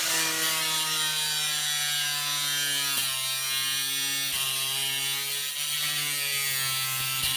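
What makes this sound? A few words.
angle grinder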